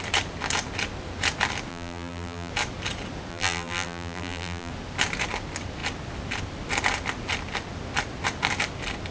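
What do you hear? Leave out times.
QiYi MS 4x4 magnetic speed cube being turned fast in the hands: bursts of rapid plastic clicks from the layer turns, broken by short pauses.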